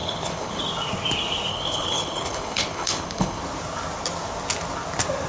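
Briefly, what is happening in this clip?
Small plastic clicks of K'nex pieces being fitted together by hand as a wheel and hub are pushed onto the bike's rod: about eight sharp clicks scattered over near silence.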